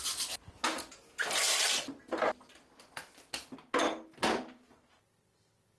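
Teeth being brushed with quick scrubbing strokes, then water splashing in a bathroom sink and a few short clatters.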